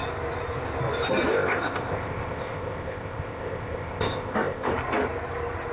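Wooden ghutni twirled between the palms in a metal pot of milk, blending in powdered milk so it does not lump. Its head knocks and rattles against the pot in two short clusters, about one and a half seconds in and again about four and a half seconds in, over a steady low hum.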